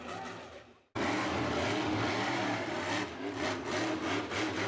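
War Wizard monster truck engine running hard. The sound fades out within the first second, then comes back loud, revving, with a quick run of throttle blips in the second half.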